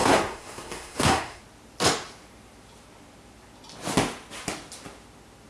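Throw pillows being hurled and landing with soft thumps: three loud hits about a second apart, then a few quieter ones.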